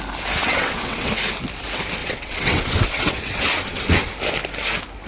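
Clear plastic packaging crinkling and cloth rustling as packed suit pieces are handled and unfolded, with a few short soft knocks.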